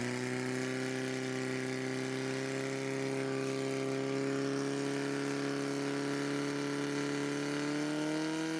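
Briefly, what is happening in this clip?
Portable fire pump's engine running at high revs, pumping water out through the hose lines.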